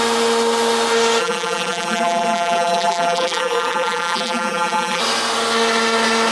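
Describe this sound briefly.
Table-mounted router running steadily.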